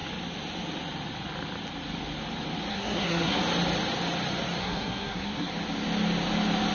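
Cat purring close to the microphone: a steady low rumble that grows gradually louder.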